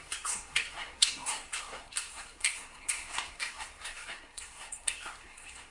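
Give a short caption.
Close-miked eating sounds: wet chewing, lip-smacking and finger-sucking as chicken in soup is eaten by hand, a steady stream of small clicks and squelches.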